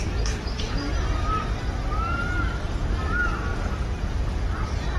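Mandarin ducks giving three short whistled calls, each rising then falling, about a second apart, over a steady low rumble of outdoor background noise. A few sharp clicks sound in the first second.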